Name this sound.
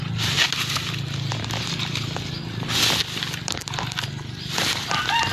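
rooster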